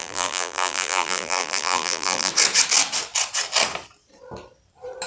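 Blunt-tipped children's scissors cutting through a folded sheet of paper: a quick, even run of snips, about six a second, that stops a little over three and a half seconds in, followed by a couple of faint clicks.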